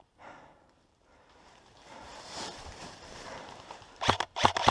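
Airsoft rifle firing a quick string of about a dozen sharp shots, roughly seven a second, starting about four seconds in and lasting about a second and a half.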